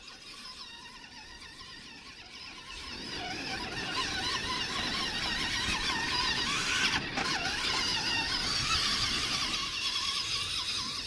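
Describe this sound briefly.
Toy RC monster truck's small electric motor and plastic gearbox whining and squealing as it drives over rough, stony grass, the pitch wavering with the load.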